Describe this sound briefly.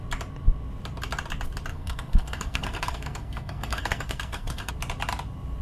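Typing on a computer keyboard in several quick bursts of keystrokes, with a few heavier key thuds among them.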